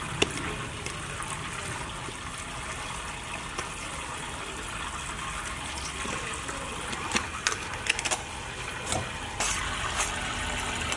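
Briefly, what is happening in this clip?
Water running steadily, with sharp clicks and knocks from a cleaver cutting and scraping through a large fish.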